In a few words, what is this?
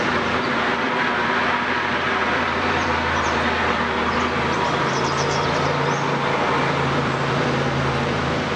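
traffic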